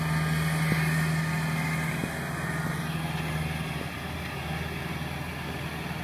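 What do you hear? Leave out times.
Kubota tracked combine harvester's diesel engine running steadily with a low hum as the machine drives through a muddy paddy.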